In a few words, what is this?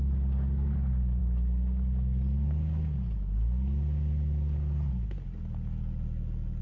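jeep engine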